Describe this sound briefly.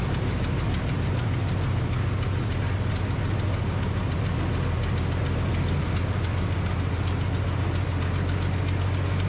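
A 100-horsepower Frick sawmill running, its power unit driving the big circular head saw through the belts.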